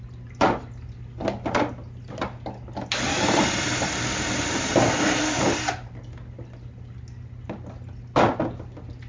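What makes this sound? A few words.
drill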